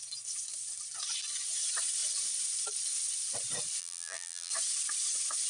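Sliced onions frying in oil in a nonstick wok: a steady sizzle that grows louder a little over half a second in, with scattered small clicks and pops as the spatula stirs. About three and a half seconds in there is a heavier soft thump as strips of red bell pepper go into the pan.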